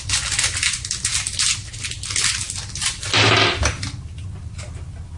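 Small clear plastic hardware bag crinkling and rustling as it is handled and opened to take out a screw, with one louder knock about three seconds in.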